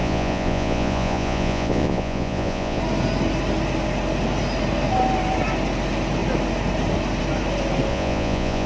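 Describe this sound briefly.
A river car ferry's engine running steadily as the ferry moves along, a constant even hum with no change in speed.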